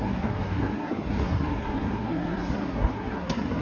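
A spatula stirring thick, simmering daal in a steel kadhai: an uneven low sloshing and scraping, with one sharp click about three and a half seconds in.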